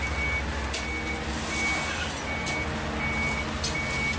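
A vehicle's reversing alarm beeping, one high tone repeating about once every three-quarters of a second, over a steady low rumble, with a couple of sharp clicks.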